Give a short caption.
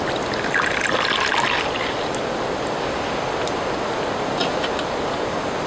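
Campfire crackling faintly.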